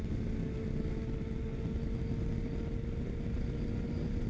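Motorcycle cruising at freeway speed: a steady engine tone under a loud, constant rush of wind and road noise.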